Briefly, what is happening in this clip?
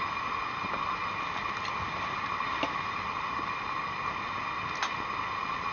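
FireCan propane fire pit burning with a steady gas-flame hiss, with a few faint clicks of a fork against a plate.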